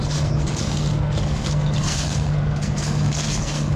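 Footsteps crunching over frozen ground and frosty dry grass at a steady walking pace, with a steady low hum underneath.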